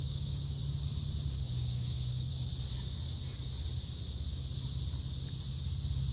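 Dense chorus of cicadas: a steady, unbroken high-pitched drone, with a low steady hum underneath.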